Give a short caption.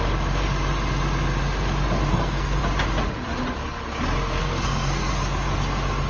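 Side-loader garbage trucks running, with the diesel engine's steady low drone while the automated arm lifts and empties wheelie bins into the hopper, and a few sharp hisses or clunks along the way, some of them air brakes.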